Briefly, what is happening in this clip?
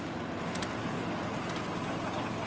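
Allis-Chalmers Model G tractor's small four-cylinder gasoline engine running steadily as the tractor drives slowly.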